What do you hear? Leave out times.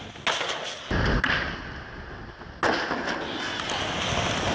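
Skateboard on concrete: a few sharp clacks of the board striking the ground.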